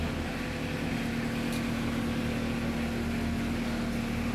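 A steady mechanical hum holding one pitch, over a low drone.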